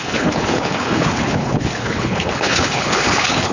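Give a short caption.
Wind blowing over the microphone aboard a sailing yacht under way, with the rush of water along the hull and frequent short crackles.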